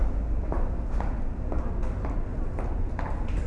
Exeter, Outside Halifax Bank, High Street